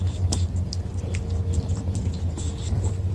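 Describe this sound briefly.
English bulldog licking and snapping at falling snowflakes: scattered wet mouth clicks and smacks, over a steady low droning hum.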